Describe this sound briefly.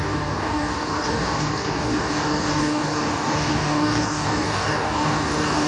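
CN diesel freight locomotive approaching and passing close, its engine running with a steady low drone that grows slowly louder.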